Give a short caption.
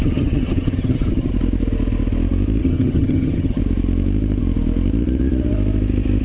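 Kawasaki motorcycle engine under way, its pitch rising as it accelerates.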